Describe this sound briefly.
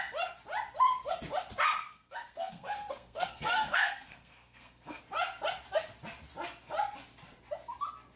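Small dog barking rapidly and repeatedly in quick runs of short, high barks.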